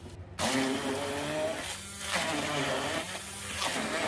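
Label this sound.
blender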